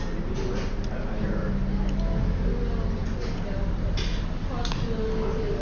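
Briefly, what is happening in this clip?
Café table sounds: a steady low hum with voices in the background and a few short clinks of glass and crockery.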